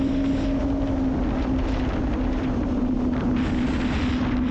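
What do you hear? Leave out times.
Jet ski engine running at a steady cruising pitch, with water rushing past and wind buffeting the microphone.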